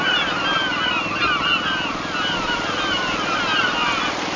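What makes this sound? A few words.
waves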